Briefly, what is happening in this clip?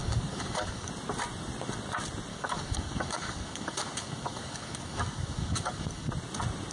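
Knife shaving bark off a spruce pole beside a crackling campfire.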